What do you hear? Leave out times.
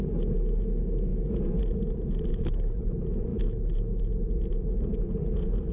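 Steady wind buffeting on a bike-mounted camera's microphone while cycling at speed, mixed with tyre noise on asphalt. Scattered small clicks and rattles from the bicycle and its mount.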